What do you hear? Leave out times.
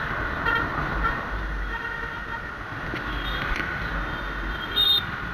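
Road traffic heard from a moving motorcycle: several short vehicle horn toots over a steady background hum.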